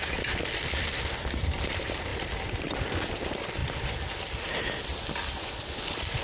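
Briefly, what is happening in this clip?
Bicycle riding over a rough dirt road: tyres crunching on grit, with a low rumble and scattered rattles and knocks as it jolts over bumps.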